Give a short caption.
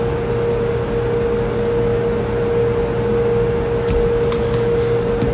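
A steady, even tone over a low hum.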